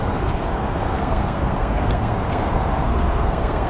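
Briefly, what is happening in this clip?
Outdoor city night ambience.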